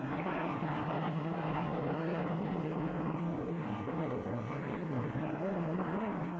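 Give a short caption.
Jet aircraft flying over.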